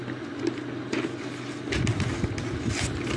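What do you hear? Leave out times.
Pencil scratching on paper in short, irregular strokes, over a steady low hum.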